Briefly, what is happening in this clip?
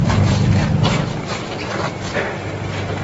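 Gloved hand digging and scraping through loose soil, with soft scratches and rustles.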